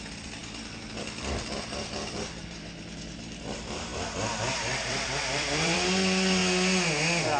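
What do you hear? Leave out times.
Chainsaw cutting through a birch section.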